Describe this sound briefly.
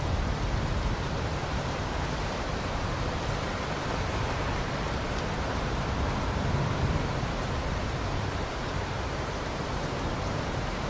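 Steady rain falling, an even, dense hiss with a low rumble underneath.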